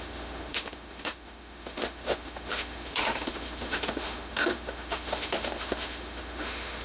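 Cardboard box of a shower head being handled and pried open by hand: scattered clicks, taps and short scrapes as the flaps and packaging are worked at.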